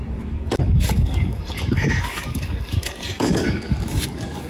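Small plastic water bottle flipped and landing on a wooden table: a sharp knock about three-quarters of a second in and another about three and a half seconds in, with lighter knocks between.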